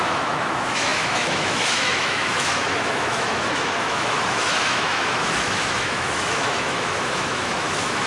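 Steady, loud ice-rink noise during a hockey game, with several brief hissing surges of skate blades scraping the ice.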